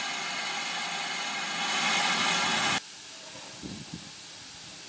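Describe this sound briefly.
GWR Manor-class 4-6-0 steam locomotive 7820 Dinmore Manor letting off a loud hiss of steam.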